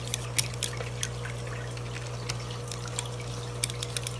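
Hex driver working screws on an RC truck's chassis: scattered light clicks and ticks over a steady low hum.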